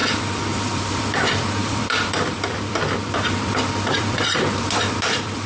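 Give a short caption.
Metal spoon stirring and scraping onions frying with curry powder and turmeric in a frying pan. The spoon clinks irregularly against the pan over a light sizzle and a steady low hum.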